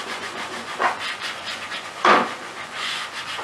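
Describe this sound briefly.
A whiteboard eraser rubbing across a whiteboard in a series of short wiping strokes.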